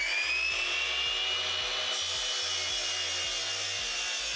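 Sliding miter saw's motor whining as it winds up to full speed, its pitch rising and then holding steady. From about two seconds in the blade is pushed through a wooden board and a sawing hiss is added.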